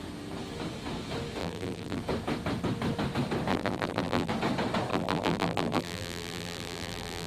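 A helicopter being pushed along the cargo floor of a C-17 hold, over a steady hiss. From about one and a half seconds in, a fast, even mechanical rattle of clicks runs for about four seconds and cuts off suddenly.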